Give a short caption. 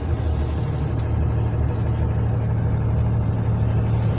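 Heavy vehicle's engine running steadily at low speed in slow downhill traffic, heard from inside the cab.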